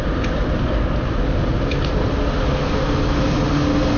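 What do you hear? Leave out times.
Steady wind rumble on a GoPro Hero 9 Black's microphone while riding a bicycle, mixed with road traffic alongside. Scattered short clicks and knocks from the bike come through over the rumble.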